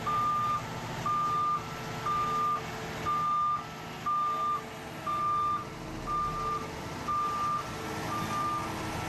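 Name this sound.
backup alarm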